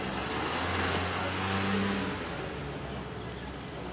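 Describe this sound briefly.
City street traffic: car engines running and tyre noise.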